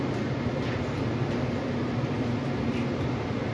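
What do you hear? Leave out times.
Compressed-air paint spray gun hissing as 2K primer is sprayed onto a truck door.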